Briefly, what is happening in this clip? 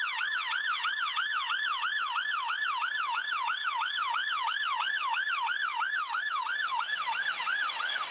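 Fire and rescue vehicle sirens.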